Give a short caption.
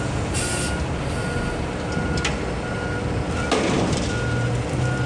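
Concrete mixer truck's diesel engine running steadily, with a backup alarm beeping at an even pace.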